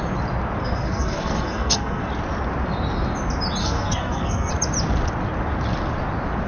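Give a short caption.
Small songbirds chirping and singing, many short high calls and trills overlapping without a break, over a steady low background rumble.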